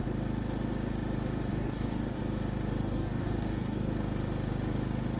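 Harbor Freight Predator 3500 inverter generator's single-cylinder four-stroke engine running steadily under a light load from an RV's battery charger and refrigerator.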